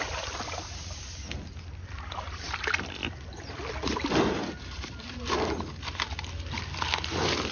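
Water sloshing around a water buffalo's legs in a shallow stream, with dry leaves rustling in short bursts as the buffalo pulls at them from a hand.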